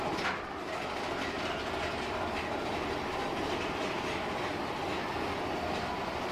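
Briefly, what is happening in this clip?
Big Thunder Mountain Railroad mine-train roller coaster running along its track, a steady noise of the cars and wheels heard from a seat on board.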